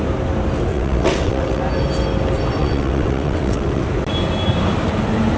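Low, steady running noise of a car moving slowly close by, with a single sharp click about a second in.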